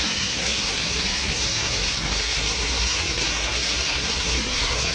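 Steady hiss of water falling and splashing on wet concrete, with a low steady hum underneath.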